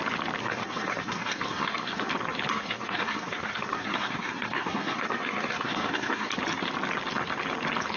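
A pan of broth bubbling at a simmer, a dense steady crackle of many small pops. It cuts off suddenly just before the end.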